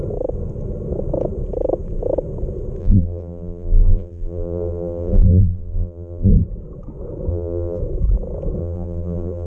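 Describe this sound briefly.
Muffled underwater rumble of water moving against a submerged camera, in irregular surges and low thumps, with scattered sharp clicks.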